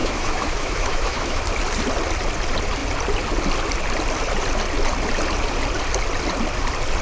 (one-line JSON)
{"title": "Pačkėnai, Lithuania, the river", "date": "2020-02-18 15:10:00", "description": "river Viesa. fallen trees form some kind of dam.", "latitude": "55.44", "longitude": "25.57", "altitude": "143", "timezone": "Europe/Vilnius"}